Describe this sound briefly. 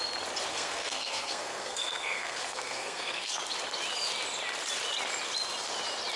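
Chorus of small songbirds, several singing at once with quick high chirps and trills, over a faint steady hiss of forest background, with occasional soft footsteps on a grassy track.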